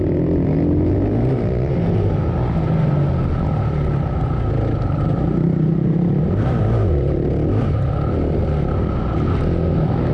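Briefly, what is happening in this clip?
Supermoto race bike engines.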